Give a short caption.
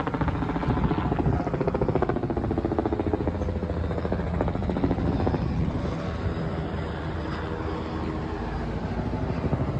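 Police helicopter circling overhead: a steady drone of rotor and engine whose pitch drifts slowly up and down as it circles.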